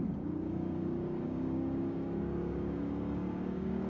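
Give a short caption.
A 6.4-litre HEMI V8 in a Ram 2500 pickup pulls hard under acceleration, heard from inside the cab.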